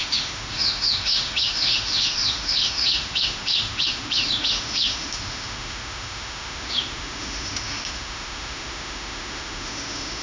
Hong Kong Trail Section, The Peak, Hong Kong - H012 Distance Post
The twelfth distance post in HK Trail, located at the east-northeast side of Pokfulam Reservoir. You can listen to a great number of kinds of birds and a light shower.
港島徑第十二個標距柱，位於薄扶林水塘的東北偏東。你可以聽到豐富的雀鳥種類和微微細雨的聲音。
#Bird, #Plane, #Dog, #Bark, #Crow, #Rain
香港 Hong Kong, China 中国